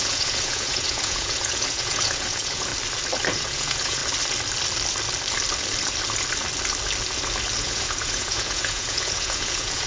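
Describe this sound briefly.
Battered chicken pieces frying in a pan of hot oil: a steady bubbling sizzle.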